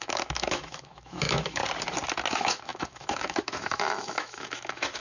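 Cardboard box and plastic toy packaging being handled as an action figure is worked out of it: a busy run of crinkling rustles, scrapes and sharp clicks.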